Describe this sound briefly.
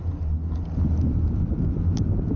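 Wind buffeting the microphone and road rumble while riding an electric scooter, with scattered clicks and rattles.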